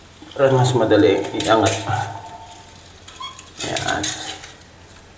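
Utility-knife blade scraping and scratching along the sealant bead at the base of a ceramic toilet on floor tile, in short strokes, to cut the toilet free. A man's voice talks in between.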